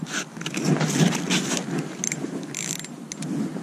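An ice-fishing rod's small spinning reel being handled and turned close by, with a run of irregular clicks and rustles, busiest about a second in.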